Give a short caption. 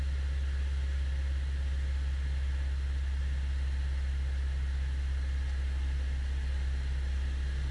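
Cessna 172's piston engine and propeller droning steadily in flight, heard inside the cockpit.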